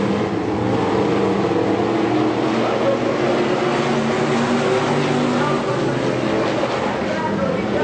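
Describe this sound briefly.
Several dirt-track sport modified race cars running laps, their engines rising and falling in pitch.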